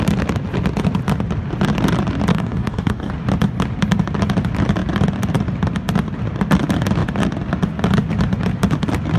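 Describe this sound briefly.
Fireworks display heard from the crowd: aerial shells bursting one after another in a dense, continuous run of booms and crackle over a steady low rumble.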